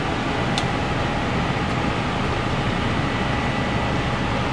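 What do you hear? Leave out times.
Steady hum of kitchen machinery, such as ventilation fans, with a faint high steady tone, and a few light clinks of utensils and dishes. The background hum drops abruptly in level a few times.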